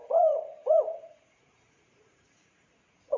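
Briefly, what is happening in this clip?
Spotted dove (derkuku) cooing.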